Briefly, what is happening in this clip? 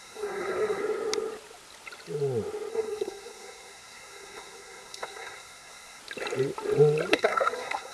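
A snorkeler breathing through a snorkel tube, heard from under the water.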